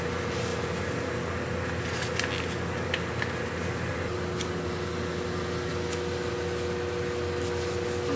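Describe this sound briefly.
Steady electrical hum of kitchen machinery, like a fan or refrigeration unit, with a faint steady whine.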